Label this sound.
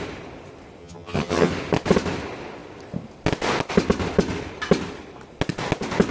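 fireworks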